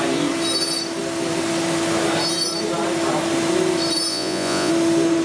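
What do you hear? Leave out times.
CNC milling machine spindle running with a small end mill cutting a part held in a fixture: a steady whine.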